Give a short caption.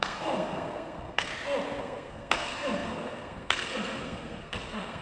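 Bodies and feet thudding on gymnastics mats during a wrestling scuffle, mixed with shouts and yells that rise and fall in pitch.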